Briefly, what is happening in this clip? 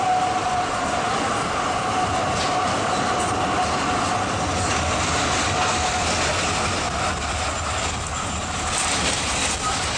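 A Zürich tram running along street track, heard through an open window.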